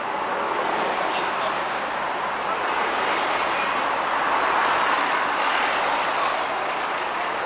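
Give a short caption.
Road traffic on a city street: cars and a city bus driving past, a steady noise of tyres and engines that swells and fades as each vehicle goes by.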